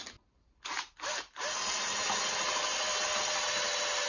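A few light clicks, then from about a second and a half in a cordless drill runs steadily, drilling into a sheared-off bolt.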